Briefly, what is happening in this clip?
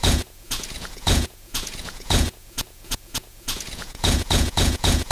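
Irregular sharp knocks and thuds.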